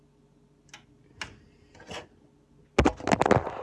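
A few light clicks, then about three seconds in a loud burst of close clattering and rubbing from the recording phone being picked up and moved by hand.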